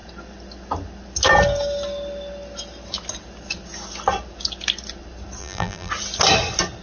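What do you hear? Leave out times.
Metal utensils clinking, knocking and scraping against ceramic and stainless steel mixing bowls, an irregular run of clinks with a few louder knocks, some ringing briefly.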